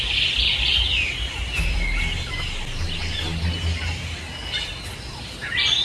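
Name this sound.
animal chirps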